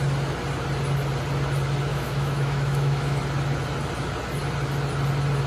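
Steady low hum and hiss of aquarium equipment running, with an aerator sending up a stream of bubbles.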